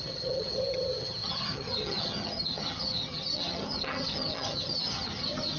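Chickens clucking low, with small birds chirping in quick, short, falling calls that begin about a second in and carry on.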